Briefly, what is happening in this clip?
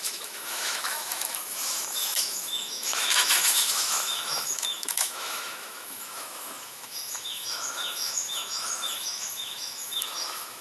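Songbirds singing in repeated short phrases of high chirping notes over a steady outdoor background. Four sharp clicks stand out, the loudest sounds.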